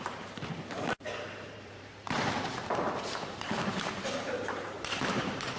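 Table tennis rally: the celluloid ball clicking off rubber-faced rackets and the table in quick succession, with some harder knocks from the heavier strokes, echoing in a large hall.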